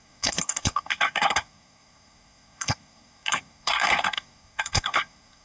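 Keys tapped on a computer keyboard in short bursts, with a lone click about three seconds in and brief pauses between the bursts.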